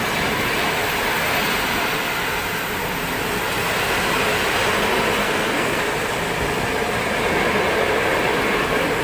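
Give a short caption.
PKP Intercity passenger coaches rolling past a platform: a steady rumble of wheels on rail with a hiss.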